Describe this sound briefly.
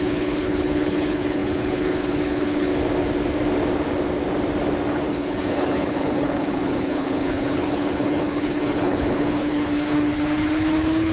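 An FPV quadcopter's electric motors and propellers whining steadily, as picked up by the onboard GoPro, with air rushing over the camera.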